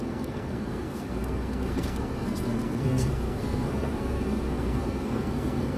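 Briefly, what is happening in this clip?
Car driving slowly over a rough dirt track, heard from inside the cabin: a steady low engine and road rumble with a few light clicks.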